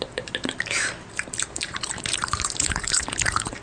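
Close-mic ASMR mouth sounds: wet lip and tongue clicks and smacks imitating biting and chewing. They come thicker and louder a little past halfway.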